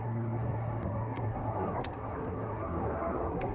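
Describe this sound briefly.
A steady low motor hum, with about half a dozen sharp clicks at uneven gaps from handling the baitcasting reel during a jerkbait retrieve.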